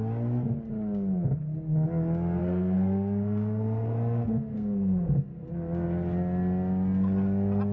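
A Honda Civic Si's 2.4-litre four-cylinder, breathing through a catless 3-inch downpipe and cat-back exhaust, heard from inside the cabin under acceleration. The note climbs with revs and drops away sharply at each gear change, three times.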